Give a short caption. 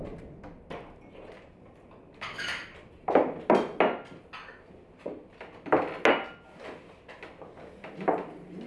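Tableware clinking and knocking on a table: tea glasses, saucers and plates set down and handled, and metal tongs lifting cookies onto plates.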